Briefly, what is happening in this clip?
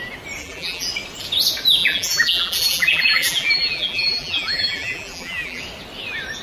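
Songbirds singing.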